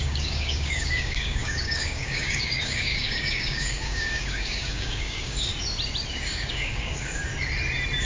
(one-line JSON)
{"title": "rural atmosphere, a. m. - Propach, rural atmosphere, 4 a. m.", "description": "recorded june 1, 2008 - project: \"hasenbrot - a private sound diary\"", "latitude": "50.85", "longitude": "7.52", "altitude": "263", "timezone": "GMT+1"}